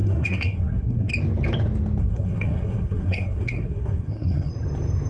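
Interior of an ADL Enviro400 MMC double-decker bus slowing for a stop: a steady low drivetrain drone, with a hum that slowly drops in pitch as the bus slows. The cabin rattles and clicks a few times, and a thin high whine sets in near the end.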